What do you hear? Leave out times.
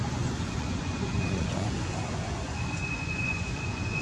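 Wind rumbling and buffeting on the microphone, a steady low roar that flutters in loudness.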